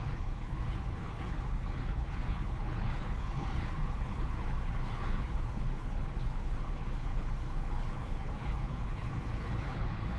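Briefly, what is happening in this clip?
Truck driving slowly across a ferry's vehicle deck.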